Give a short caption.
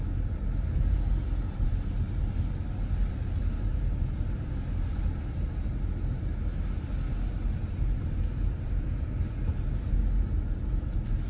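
A car driving slowly, heard from inside the cabin: a steady low rumble of engine and tyres on the road, with a few faint clicks.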